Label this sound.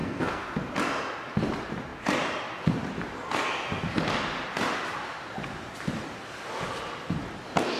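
kick shield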